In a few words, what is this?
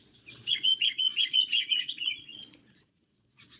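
bulbul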